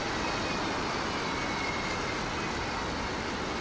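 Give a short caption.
A 2000 W home-built electric bike being ridden at speed: a steady rushing noise.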